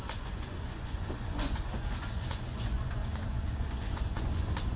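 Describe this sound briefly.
Steady low rumble of a moving KMB double-decker bus heard from inside: its diesel engine and road noise under way.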